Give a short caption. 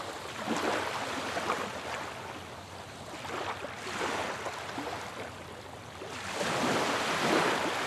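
Ocean surf washing onto a shore.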